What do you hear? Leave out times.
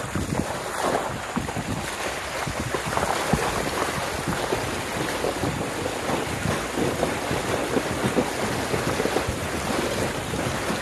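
Car tyres rolling through deep muddy puddles on a potholed dirt road, water sloshing and splashing irregularly, with wind buffeting the microphone.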